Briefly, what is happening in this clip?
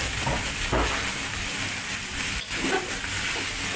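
Chunks of monitor lizard meat sizzling in hot oil and spice paste in a steel wok, stir-fried with metal utensils that scrape and clink against the pan, with a couple of louder clinks.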